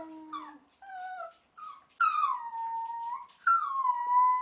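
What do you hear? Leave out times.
A man howls on a low, steady note.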